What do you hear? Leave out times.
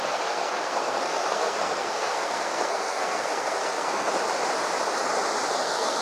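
A fast-flowing mountain creek rushing over rocks.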